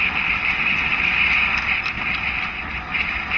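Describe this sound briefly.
Wind rushing over the microphone of a camera riding on a moving bicycle.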